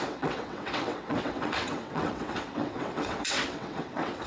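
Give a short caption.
Beko WTK104121W washing machine's drum turning with a load of laundry: an irregular run of clunks and sharp clicks over a rustling, tumbling noise, which starts and stops abruptly.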